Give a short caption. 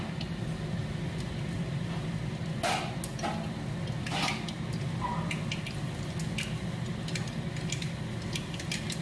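Pancha phutana (Odia five-spice seeds) crackling in hot oil in an iron kadai.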